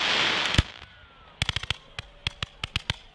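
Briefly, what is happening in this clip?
Display fireworks going off: a few separate sharp bangs.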